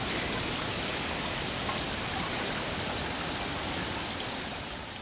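Steady rushing hiss of a thunderstorm's wind and rain outdoors, with an uneven low rumble underneath, fading away near the end.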